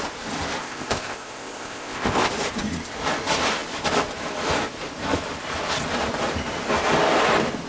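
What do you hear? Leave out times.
Quilted blanket and bedding rustling as a person settles into a bunk and pulls the covers over himself, in uneven swells with a few light knocks.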